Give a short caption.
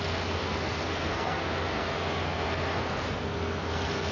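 Robotic buffing machine's polishing wheel running, with a metal femoral knee implant pressed against it by the robot arm. It makes a steady low hum and a dense hiss that dims and brightens a few times as the part is turned against the wheel.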